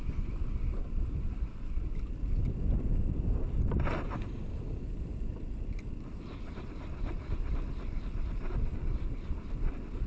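Steady low rush of wind on the microphone over choppy sea water lapping at a small boat's hull, with one brief louder surge about four seconds in.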